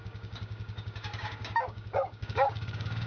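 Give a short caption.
A dog barks in short clusters of two or three over the low, steady hum of a Polaris Ranger side-by-side's engine idling.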